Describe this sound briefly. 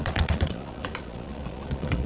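Typing on a computer keyboard.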